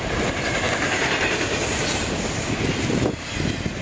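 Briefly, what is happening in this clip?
Fast double-stack container train passing close by: a loud, steady rush of wheels on rail with clickety-clack.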